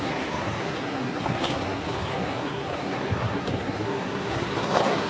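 Steady noise of river water flowing past a stony bank, with a few brief light clicks.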